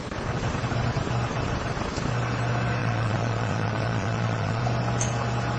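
Steady low hum over faint background hiss, growing steadier about two seconds in, with two faint ticks.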